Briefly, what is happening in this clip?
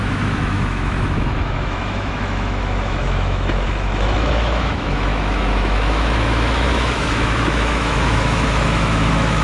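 Sonalika DI 750 III tractor's diesel engine running steadily under load while pulling a trolley heaped with soil. The sound changes abruptly a few times.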